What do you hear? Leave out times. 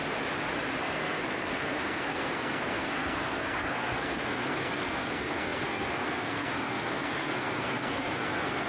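Heavy rain pouring down steadily: a dense, even hiss of falling water.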